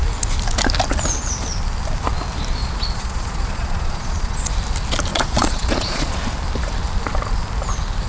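Dog chewing a treat just taken from the hand: scattered wet mouth clicks and smacks. Wind rumbles on the microphone, with a few faint bird chirps.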